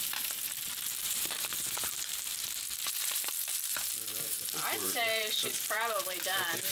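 Yellow jack fillets sizzling and crackling in a hot frying pan as they blacken, nearly done. From about halfway, a person's voice sounds over the sizzle.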